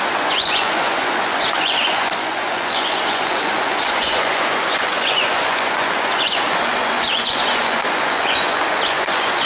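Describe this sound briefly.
Small birds give repeated short, high chirps over a steady outdoor hiss.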